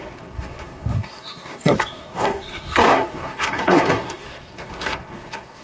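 Knocks and clatter of firewood against the sheet-metal firebox and door of a small wood-burning stove as the fire is tended, in irregular bangs with the loudest near the middle.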